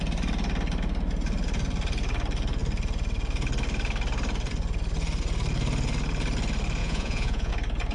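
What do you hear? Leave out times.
Woodturning lathe spinning a cast iron tool-rest post mounted on a large wooden disk, with a handheld turning tool taking an interrupted cut on the out-of-round casting: a loud, harsh, chattering racket as the casting knocks the tool away on every turn.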